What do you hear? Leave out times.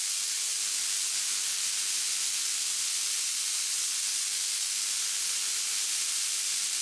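Steady, even hiss of high-voltage electrical discharge streaming from the points of a Tesla coil.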